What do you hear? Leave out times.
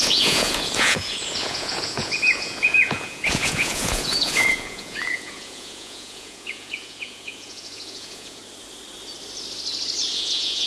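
Small birds chirping and twittering in woodland.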